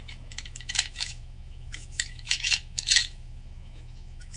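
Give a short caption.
Cleaning rod pushing a cotton patch back and forth through a pistol barrel: short scratchy rasps that come in irregular clusters with short pauses between them. This is bore-cleaning with patches.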